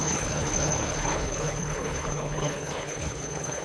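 HAL Light Utility Helicopter, a single-engine turbine helicopter, lifting off and climbing with a steady engine and rotor noise.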